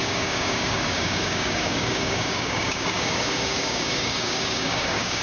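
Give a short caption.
Pegasus EX5100 high-speed industrial overlock sewing machine stitching fabric, a loud steady mechanical hiss and hum.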